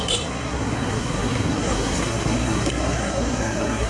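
Motorcycle engine running at a steady speed with road noise as it rides a rutted dirt road. A brief double chirp comes right at the start, and a single click about three seconds in.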